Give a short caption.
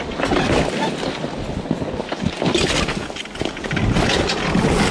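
Wind rumbling on the microphone.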